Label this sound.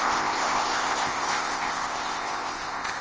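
applause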